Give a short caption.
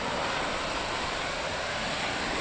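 Pressure washer spray from a long wand hissing steadily as the water jet strikes wooden deck boards.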